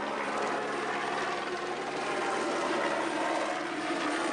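Police helicopter flying low overhead on one of its circling passes, its engine and rotors sounding loud and steady.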